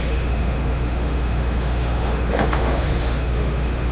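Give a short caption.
Steady high-pitched hiss with a low hum underneath: background noise of the recording setup.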